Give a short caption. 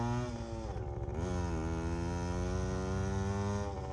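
Yamaha YG5T Trailmaster motorcycle's small two-stroke single-cylinder engine under way.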